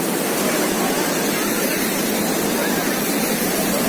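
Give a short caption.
Waterfall: water cascading down rocky ledges and a stepped weir in a steady, loud rush.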